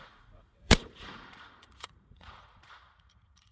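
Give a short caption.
Three loud centrefire rifle shots.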